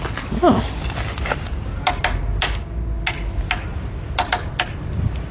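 Handlebar remote lockout lever for a Fox suspension fork being flicked back and forth: a run of about eight sharp plastic-and-metal clicks, starting about two seconds in and stopping about five seconds in.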